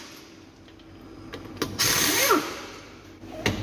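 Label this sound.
impact wrench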